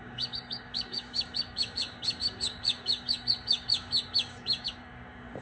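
Australorp chick peeping: a fast run of about twenty short, loud peeps, roughly five a second, each falling in pitch. The peeps start about half a second in and stop shortly before the end.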